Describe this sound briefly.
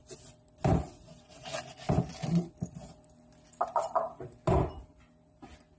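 Spoon or utensil clinking and scraping against a ceramic bowl and an enamel roasting pan as the last of a spice mix is scraped out: about a dozen sharp clinks spread unevenly, with short quiet gaps between.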